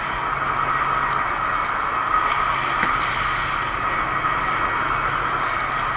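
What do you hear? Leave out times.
Steady wind and choppy sea water around a small wooden outrigger canoe, over a constant low hum.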